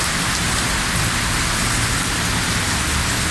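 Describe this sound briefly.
Heavy rain pouring onto a wet street and pavement, a steady hiss throughout.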